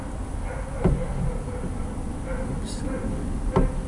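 Two sharp knocks, about a second in and again near the end, over a steady background hum: handling noise from an end-blown flute held and moved close to the microphone.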